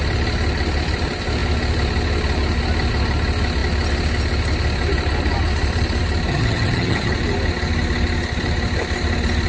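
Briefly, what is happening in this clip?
Engine of a glider-winch cable retrieve truck idling steadily.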